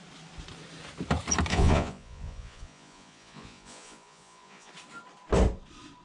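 A door's knob and latch clicking and the door opening about one and a half seconds in. About five and a half seconds in, one heavy thump as the door shuts.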